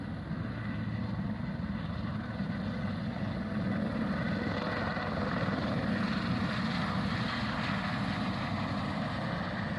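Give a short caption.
A helicopter departing at close range.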